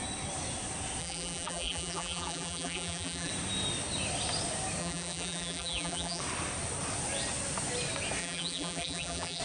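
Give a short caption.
Several birds chirping and calling in a morning chorus: many short, high chirps and whistles scattered throughout, over a steady outdoor background hiss with a thin, steady high tone.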